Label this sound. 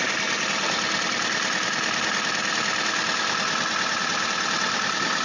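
car engine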